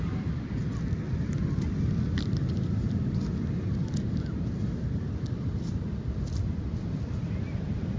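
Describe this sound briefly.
Wind buffeting the microphone while a bare hand digs and scrapes through beach sand, with scattered crackling clicks of sand grains.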